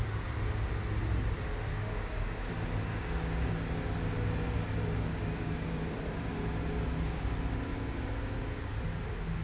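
Riverboat engine droning steadily, with a low rumble and a steady hum that settles in about one and a half seconds in, over a constant rushing noise of water and wind.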